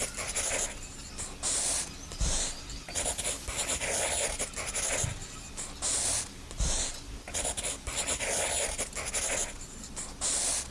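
Pencil scratching on paper as a hand sketches a line drawing, in short irregular strokes.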